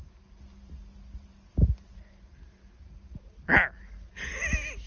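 Low rumble on the microphone with a few dull thumps, the loudest about two seconds in. Near the end a child's short, high-pitched vocal sound.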